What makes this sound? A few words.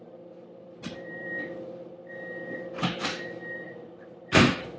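knocks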